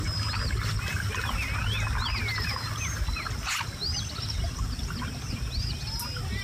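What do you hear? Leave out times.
Many birds chirping and singing over a low steady rush of water from a dam's flood release pouring over a concrete weir.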